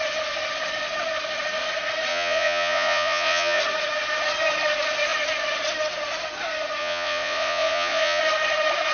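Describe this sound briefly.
Feilun FT009 RC racing boat's electric motor running at speed with a steady high-pitched whine that wavers slightly as the boat turns circles on the water.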